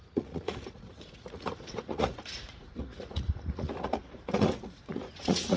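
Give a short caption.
Irregular knocks and clatter of hand work on a timber bearer.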